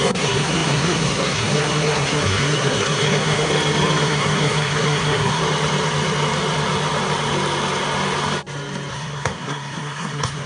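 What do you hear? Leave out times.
Electric stand mixer running with its wire whisk beating batter, a steady motor hum.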